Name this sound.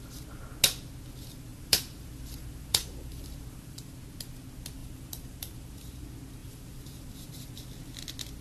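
ball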